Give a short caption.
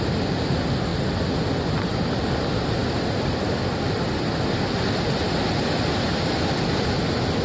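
Rough storm surf breaking and washing onto the shore, a steady rush of waves, with wind blowing across the microphone.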